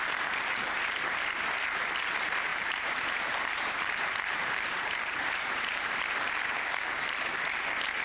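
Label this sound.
crowd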